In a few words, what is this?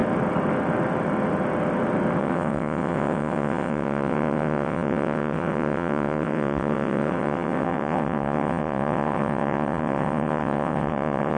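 paramotor engine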